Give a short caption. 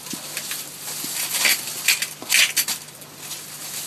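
Argentine black-and-white tegu eating, crunching eggshell in its jaws, with dry leaves crackling as it moves. Irregular sharp crackles and clicks, some loud, come in scattered clusters.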